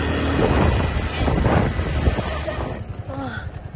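Motor scooter ride heard from the pillion seat: the engine's low hum, road noise and wind rushing over the microphone. About three seconds in it drops away to a quieter background with a brief voice.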